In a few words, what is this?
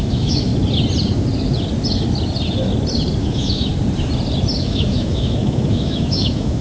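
bird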